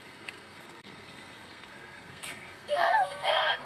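Steady hum of a car's cabin noise, then about three seconds in a high-pitched child's voice calls out loudly for under a second.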